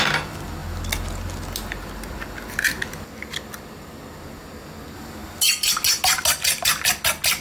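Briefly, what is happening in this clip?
A fork beating eggs in a ceramic bowl.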